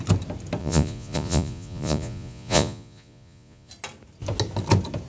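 Hand pop-rivet gun setting a blind rivet through a steel latch bracket into a truck box door: a quick series of clicks as the handles are squeezed, then one loud sharp crack about halfway through as the rivet's mandrel snaps off. After a short pause come more small metallic clicks and clinks.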